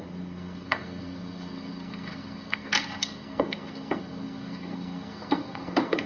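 Scattered small metal clicks and clinks as a South Bend 9-inch lathe apron is worked up into place under the saddle and its fillister-head screws are started by hand, with little clusters of clicks about halfway through and near the end. A steady low hum runs underneath.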